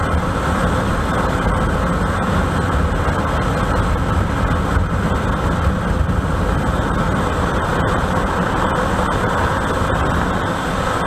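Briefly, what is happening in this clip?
A Honda SP125's single-cylinder engine running hard at about 100 km/h, mixed with a steady rush of wind on the camera microphone.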